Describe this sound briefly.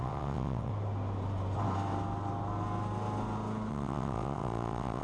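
Race car engine heard from inside the cabin at track speed, its revs rising and falling continuously.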